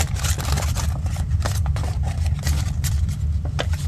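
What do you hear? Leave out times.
Pleated origami paper being folded and pinched by hand: scattered crisp crinkles and ticks as the creases are pressed, over a steady low hum.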